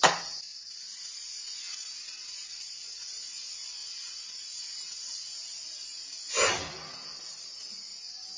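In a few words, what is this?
insects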